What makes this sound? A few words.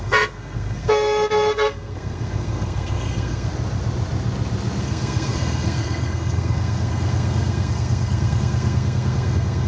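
vehicle horn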